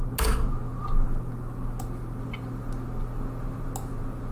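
A computer keyboard keystroke, a single sharp click about half a second in, as the typed command is entered. It is followed by a few faint scattered clicks over a low steady hum.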